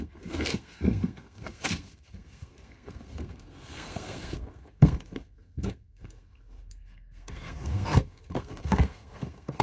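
Cardboard cartons being handled: a white corrugated box scraping and rubbing as it is pulled out of a larger carton, with scattered knocks, and then its taped top slit and its flaps pulled open.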